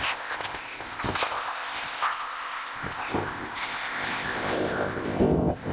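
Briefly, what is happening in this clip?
Ice skate blades scraping and carving on rink ice, with wind rushing over the moving microphone. A few sharp clicks are heard.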